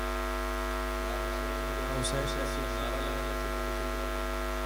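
Steady electrical mains hum from the sound system, a low drone with many steady overtones above it.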